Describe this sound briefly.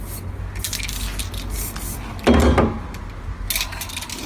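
Aerosol spray-paint can hissing in several short bursts onto a scooter fork.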